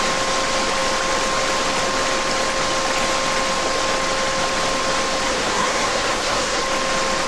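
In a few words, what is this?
waterfall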